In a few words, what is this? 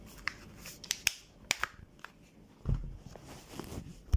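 handling noise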